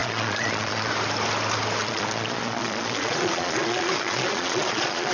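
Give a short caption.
Motorboat engines running through an inlet over the wash of water.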